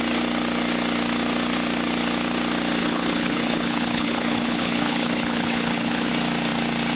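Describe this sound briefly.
Portable band sawmill's engine running steadily.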